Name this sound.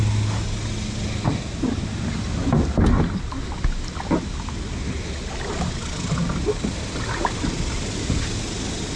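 kayak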